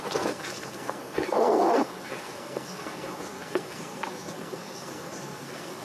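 A macaque gives a single short, harsh grunt-like call about one and a half seconds in. A few sharp clicks and scuffs come before and after it.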